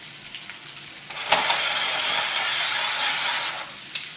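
Chicken pieces sizzling in a hot skillet. About one and a half seconds in, the sizzle jumps suddenly to a loud hiss for a couple of seconds, then drops back to a low sizzle.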